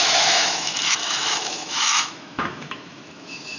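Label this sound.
pouring water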